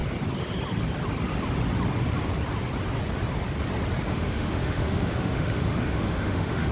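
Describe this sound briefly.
Heavy road traffic running steadily as a constant low rumble of engines and tyres.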